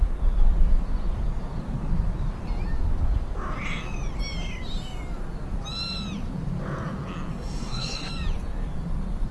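Kittens mewing: a series of short, high-pitched mews, about five or six, starting about four seconds in, over a low background rumble.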